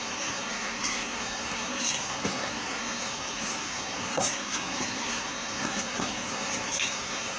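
Eating sounds: wet chewing of lasagna, with a wooden spoon scraping and clicking against a paperboard takeout box. There are several sharp clicks, the loudest about halfway through, over a steady background hiss.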